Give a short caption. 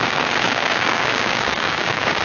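Steady monsoon rain falling, an even unbroken hiss.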